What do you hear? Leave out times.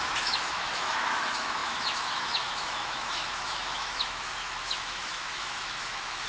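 Birds chirping outdoors.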